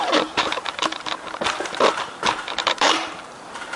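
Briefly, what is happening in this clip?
Irregular sharp knocks and clatters of ladder and drywall tools being handled and set in place. There are about eight in all.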